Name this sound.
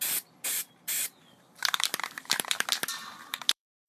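spray can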